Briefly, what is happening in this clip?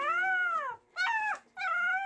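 A very young Labrador-mix puppy whining and crying in a string of high-pitched calls that rise and fall.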